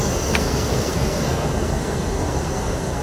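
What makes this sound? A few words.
airliner cockpit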